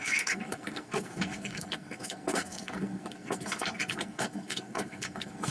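Light plastic clicks and taps from hands working a 3D-printed Nerf turret: its latch being opened and foam darts pushed into the magazine. Two sharper clicks stand out about a second and two seconds in, and the clicking stops shortly before the end.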